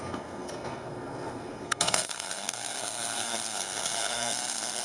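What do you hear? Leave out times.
Stick-welding arc crackling and hissing on steel square tubing.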